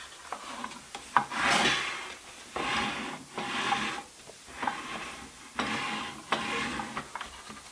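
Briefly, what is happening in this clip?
Hardwood vise parts being handled: a few light knocks.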